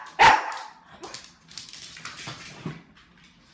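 Shih tzu puppy giving two short, loud barks in quick succession about two-thirds of a second apart, then only faint scattered noises.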